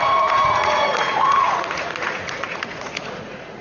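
Audience applause with cheering voices held through the first second. The clapping then thins to a few scattered claps and fades away.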